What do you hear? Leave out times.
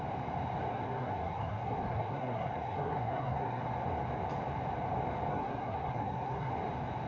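SRT Red Line electric commuter train (Hitachi EMU) running at speed on an elevated track, heard from inside the carriage: a steady rumble and whir of wheels and motors.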